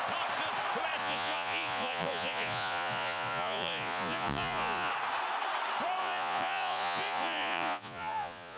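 Basketball arena game sound: a steady crowd roar with sneakers squeaking on the hardwood and the ball bouncing during live play. The sound drops suddenly near the end, at a cut to another game.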